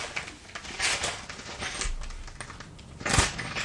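Clear plastic zip bags of diamond painting drills crinkling and rustling as they are handled, in several short bursts, with one sharper knock about three and a half seconds in.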